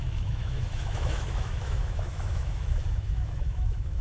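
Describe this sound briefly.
Wind rumbling steadily on the microphone over small waves splashing and washing against the rocks of a stone breakwater.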